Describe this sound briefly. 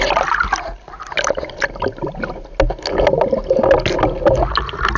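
Seawater sloshing, splashing and gurgling around a camera held at the waterline, dipping in and out of the water in irregular surges.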